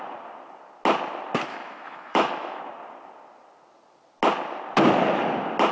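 Seven gunshots on a firing range, irregularly spaced, two of them only about half a second apart. Each is a sharp crack with a long fading echo, and the loudest comes a little past halfway.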